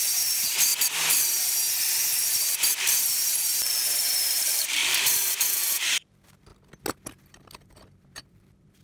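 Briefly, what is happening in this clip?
Angle grinder with an abrasive disc grinding the steel handle of an Estwing hatchet, a steady loud grinding of metal.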